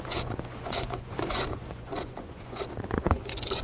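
Ratchet socket wrench clicking in short strokes, about two a second, with a quicker run near the end, as the throttle body mounting bolts are snugged down.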